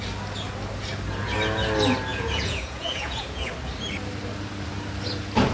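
A single drawn-out animal call, falling in pitch, about one and a half seconds in, over small birds chirping. A sharp knock comes near the end.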